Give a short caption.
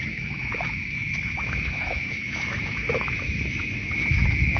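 Steady, shrill night chorus of insects and frogs, holding one unbroken pitch throughout.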